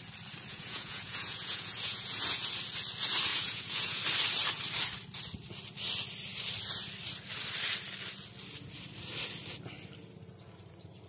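Rustling and scraping of the phone being handled close to the microphone, loudest in the first half, over a steady low motor hum.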